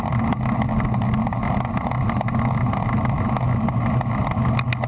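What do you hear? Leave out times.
Wind rushing over a GoPro's microphone on a road bicycle at racing speed: a loud, steady low rumble.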